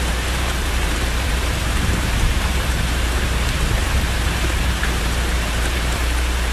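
Steady rain falling during a thunderstorm, with a low rumble of thunder swelling about two seconds in and fading by about five seconds.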